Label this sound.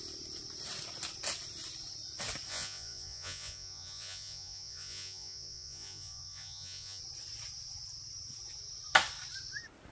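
insect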